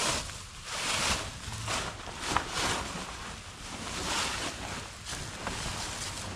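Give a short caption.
Fabric of a pop-up tent and its cloth wrapping rustling and swishing as it is unwrapped and sprung open by hand, in a series of irregular swishes, over a low steady rumble.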